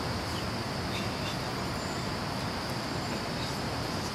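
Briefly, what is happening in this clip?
Insects trilling in a steady, unbroken high-pitched drone over constant outdoor background noise.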